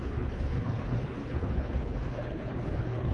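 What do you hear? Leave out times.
Steady low rumble of a motor vehicle running, with an even hiss of road noise above it.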